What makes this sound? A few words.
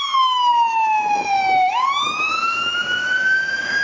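fire engine siren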